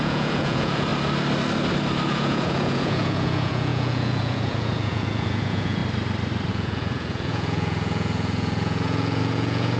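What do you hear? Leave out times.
Honda Rebel 500's parallel-twin engine running steadily under way, its note shifting a few times with throttle and gears, over a steady rush of wind noise.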